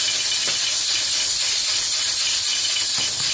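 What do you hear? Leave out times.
Wooden rolling pin rolled back and forth over a dough round on a flour-dusted countertop: a steady, rough scraping hiss with many small clicks.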